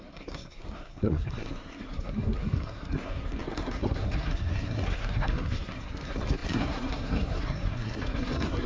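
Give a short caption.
Mountain bike descending a rough dirt singletrack: wind buffeting the microphone as a heavy low rumble, with rapid clicks and rattles from the bike and tyres over dirt and stones.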